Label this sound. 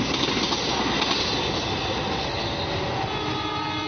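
passenger train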